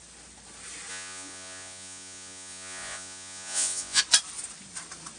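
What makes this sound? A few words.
baking tray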